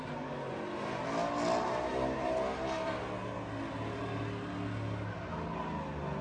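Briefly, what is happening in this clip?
A truck doing donuts in tyre smoke: its engine is held at steady high revs while the spinning tyres squeal.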